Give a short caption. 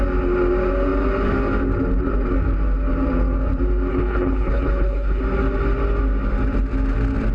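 Mitsubishi Lancer Evolution X race car's turbocharged 2.0-litre four-cylinder engine heard from inside the cabin at speed, its pitch climbing under acceleration and dropping back several times at upshifts. A steady low drone of road and wind noise runs under it.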